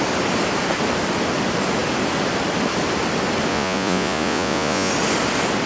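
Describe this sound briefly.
Steady rushing noise with no clear pitch or rhythm.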